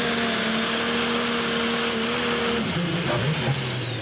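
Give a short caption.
International Harvester Pro Stock pulling tractor's turbocharged diesel engine running flat out at a steady high pitch through a full pull.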